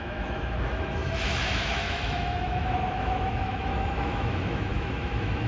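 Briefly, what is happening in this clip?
Seoul Subway Line 5 electric train running through a tunnel onto a stabling siding.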